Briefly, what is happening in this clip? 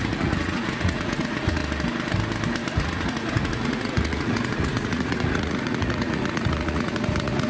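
Freshly rebuilt Wisconsin AKN single-cylinder air-cooled engine running steadily.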